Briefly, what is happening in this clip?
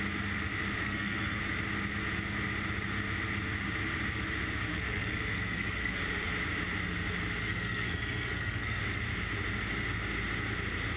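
Light ski-plane's engine and propeller in steady cruise flight, a constant drone with no change in pitch, recorded by a camera mounted on the outside of the aircraft.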